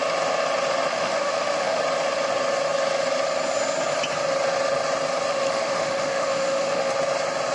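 Bench drill press running, its bit drilling through a sheet-steel blank: a loud, steady motor whine at one even pitch.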